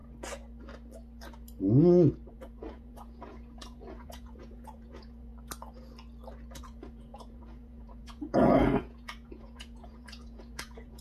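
A person chewing a mouthful of cabbage kimchi close to the microphone: many small wet crunches and mouth clicks. Two short hummed vocal sounds come about one and a half seconds in and about eight seconds in, over a faint steady hum.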